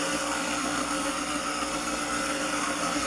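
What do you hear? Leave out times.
Whisper 10-30i internal aquarium filters running: a steady motor hum under a rushing hiss.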